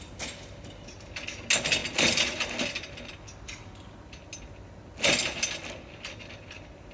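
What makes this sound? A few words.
metal clatter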